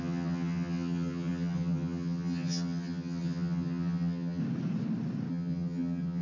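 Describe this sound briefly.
Steady low rumble of café and street background noise.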